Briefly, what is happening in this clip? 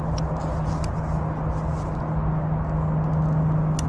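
A distant engine drones steadily.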